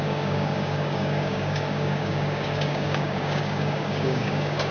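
Steady low machine hum with a few faint, light ticks.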